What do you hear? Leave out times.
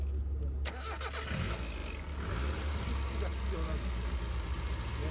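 Isuzu Piazza's fuel-injected G200 four-cylinder engine idling steadily, heard from close over the open engine bay. It runs smoothly, with no unevenness or shaking.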